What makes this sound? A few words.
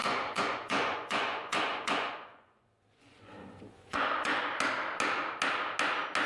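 hammer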